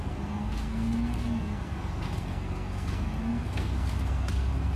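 Inside a bus cruising on a motorway: a steady low engine and road rumble, with a faint whine that swells and drops away twice and a few light rattles.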